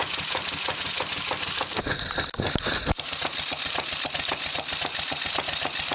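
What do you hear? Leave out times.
A 6 hp Briggs & Stratton OHV engine with a heavy flywheel, an atmospheric intake valve and a muffler, spun by hand at its flywheel: a few short bursts as it turns over.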